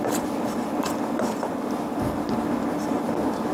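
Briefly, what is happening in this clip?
Metal spoon clinking and scraping against a stainless steel bowl as white chocolate is stirred while it melts over a pan of hot water.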